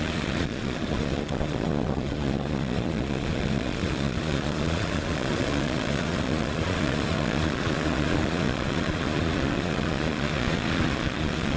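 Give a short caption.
Ocean surf breaking over a rocky reef: a steady rushing wash of waves, with wind buffeting the microphone.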